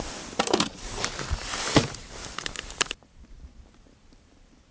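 Plastic bucket and its lid handled on snowy ice: crunching and clicking, with a sharp knock about two seconds in. The sound cuts off abruptly about three seconds in and is faint after that.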